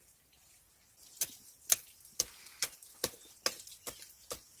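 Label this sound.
knife chopping soil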